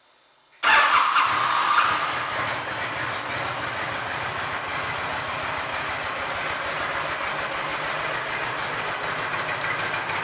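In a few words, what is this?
motorcycle engine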